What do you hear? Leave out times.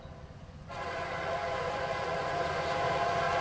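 Norfolk Southern diesel locomotive's air horn sounding in three blasts over the low engine rumble, its pitch dropping as the locomotive passes.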